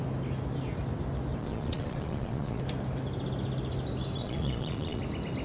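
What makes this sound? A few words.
songbird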